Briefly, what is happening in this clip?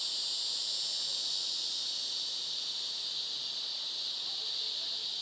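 Insect chorus: a loud, steady, high-pitched buzz with no breaks.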